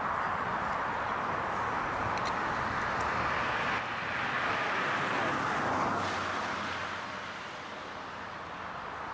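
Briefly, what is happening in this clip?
Steam-hauled express hauled by 35028 Clan Line, with a diesel locomotive on the rear, pulling away along the track.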